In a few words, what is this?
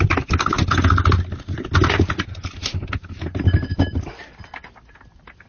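hole saw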